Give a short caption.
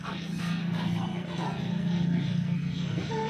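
Animal vocal sounds.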